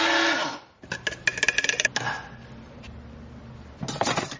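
Press-and-hold electric coffee grinder whining steadily as it grinds beans, then cutting off about a second in. A quick run of metallic clinks and knocks follows, and more clanks come near the end as the portafilter is locked into the espresso machine.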